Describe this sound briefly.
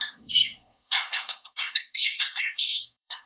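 Small birds chirping in quick runs of short, high notes, broken by a couple of short pauses.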